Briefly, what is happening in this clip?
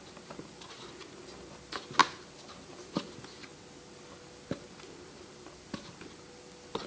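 Flour being poured slowly from a plastic canister into a bowl.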